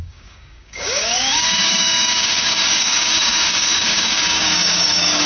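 Battery-powered cordless drill driving a construction screw at an angle through a 2x4 stud into the bottom plate. After a light knock, the motor spins up about half a second in, its whine rising in pitch, then runs steady under load for about five seconds.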